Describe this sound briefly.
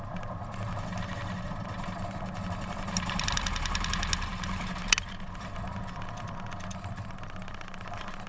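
Caterpillar D10T bulldozer's diesel engine running steadily under load as it pushes coal, heard from on the machine.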